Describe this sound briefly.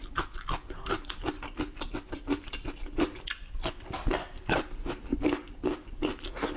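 Close-miked eating sounds: a large prawn's shell cracking and crackling as it is torn apart and peeled by hand, with wet chewing and crunching. A dense run of small clicks.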